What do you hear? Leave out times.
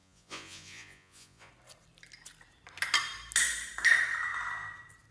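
Hands handling slime loaded with foam beads and plastic buttons in a glass bowl: scattered sharp clicks and crackles.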